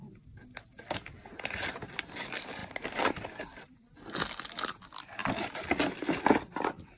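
Irregular rustling and crinkling with scattered small clicks, the sound of close handling and movement right by the phone's microphone. There is a short pause about three and a half seconds in.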